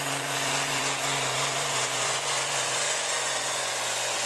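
John Deere pulling tractor's diesel engine running at full throttle under heavy load as it drags the weight sled, loud and holding a steady pitch.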